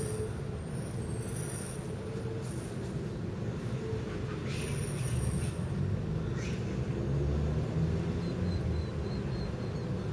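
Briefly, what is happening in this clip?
Steady rumble of heavy vehicle traffic.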